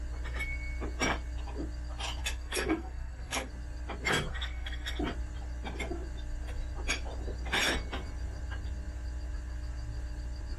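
Metal clinks and knocks of a steel stabilizer link and its pin being fitted by hand to a tractor's three-point hitch lift arm. There are a dozen or so sharp clinks, the loudest a little past four seconds in and a few more close together near eight seconds, over a steady low hum.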